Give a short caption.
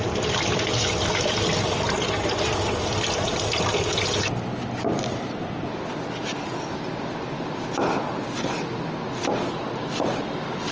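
Kitchen tap water running while a potato is scrubbed under it with a scouring pad.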